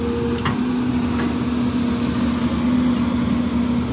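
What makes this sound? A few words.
excavator engine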